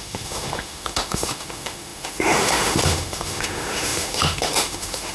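Small cardboard playing cards being handled and slid over one another: faint rubbing and a few light clicks, with a sharper tap about two and a half seconds in and two more near the end.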